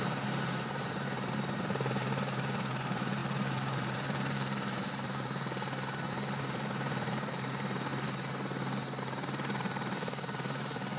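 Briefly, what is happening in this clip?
Police helicopter running on the ground with its main rotor turning, a steady rotor and engine sound with a thin high-pitched whine held at one pitch.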